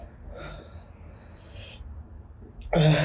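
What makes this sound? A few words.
breathing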